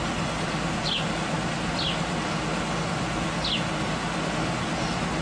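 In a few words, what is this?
bird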